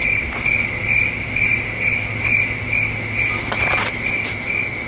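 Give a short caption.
Crickets chirping in a steady, evenly pulsing trill.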